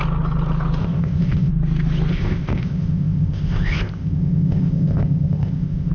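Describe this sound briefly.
A vehicle engine idling steadily, with scattered knocks, clicks and scrapes.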